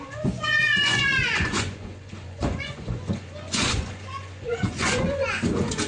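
Young children's excited voices, with a long high-pitched squeal about a second in, followed by short bits of chatter and a few sharp clicks.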